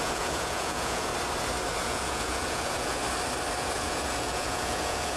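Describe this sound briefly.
Aircraft engine and airflow noise heard inside the cockpit in flight after takeoff: a steady, unchanging rush with a thin steady whine running through it.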